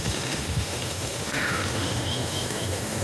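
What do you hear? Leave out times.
Garden hose spraying water onto soil and shrubs, a faint steady hiss.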